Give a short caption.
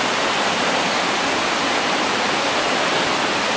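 Waterfall: falling water rushing steadily and evenly, loud and unbroken.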